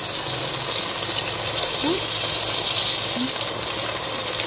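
Masala-coated fish pieces deep-frying in hot oil in an aluminium pot: a steady hissing sizzle that grows louder about two seconds in.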